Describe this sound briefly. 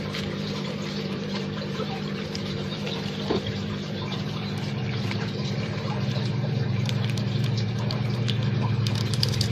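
Steady hum and bubbling of an aquarium air line, with scattered snips, crinkles and rustles as scissors cut and hands tear open a paper-wrapped parcel.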